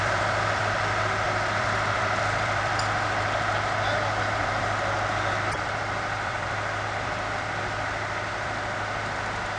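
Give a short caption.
An engine running steadily at idle.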